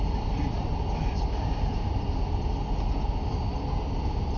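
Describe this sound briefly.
Steady low rumble of a car's engine and tyres heard from inside the cabin as it creeps along in slow traffic.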